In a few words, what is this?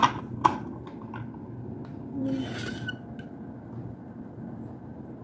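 wire connector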